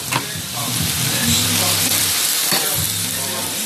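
Beef burger patties sizzling steadily in steak sauce and grease on a foil-lined griddle, with a few sharp clicks and a low hum that comes and goes.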